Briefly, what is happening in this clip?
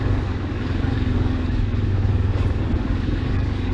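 AKT RX1 motorcycle engine running steadily while riding along a dirt track.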